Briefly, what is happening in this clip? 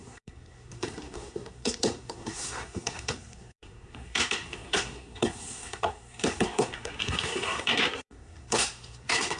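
Silicone pop-it fidget toys and other fidget toys handled and put down on a table: irregular runs of sharp clicks, taps and soft thuds.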